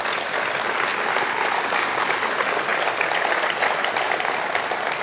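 Crowd applauding: steady clapping from many hands.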